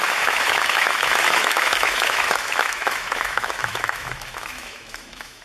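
Audience applauding, many hands clapping at once, the clapping dying away over the last few seconds.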